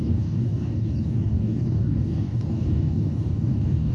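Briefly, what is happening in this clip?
Jet airliner cabin noise from a window seat over the wing, most likely a Boeing 737: a steady low rumble while taxiing.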